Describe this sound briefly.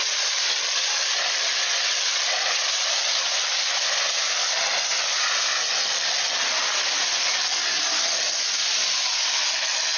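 Pressure washer with a foam cannon spraying a jet of soapy foam onto a vehicle, a steady hiss.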